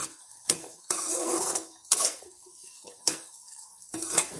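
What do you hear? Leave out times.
Metal spatula scraping and knocking against a metal kadai as a thick vegetable curry is stirred, in repeated strokes over a steady sizzle as the last of its water cooks off.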